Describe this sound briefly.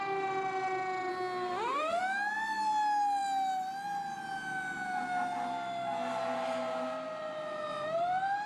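Pierce Quantum fire engine's siren wailing on an emergency run.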